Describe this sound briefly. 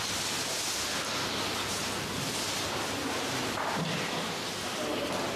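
People rising from wooden church pews and shuffling, with scattered knocks, thuds and footsteps over a steady hiss of room noise in a large hall.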